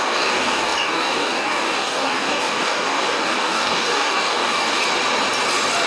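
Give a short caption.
Empty flat wagons of a freight train rolling past close by: the steady, loud rolling noise of steel wheels on rail.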